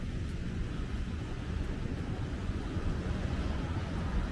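Wind buffeting the microphone of a camera on a moving bicycle: a low, uneven rumble over a steady outdoor hiss.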